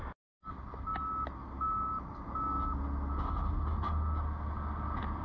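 Wheel loader's backup alarm beeping steadily, one beep about every three-quarters of a second, over the low rumble of its diesel engine as it reverses.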